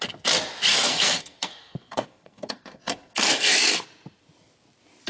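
Cordless impact driver running in two bursts, about a second long near the start and a shorter one about three and a half seconds in, backing out the bolts that hold the factory ECU. There are short clicks between the bursts.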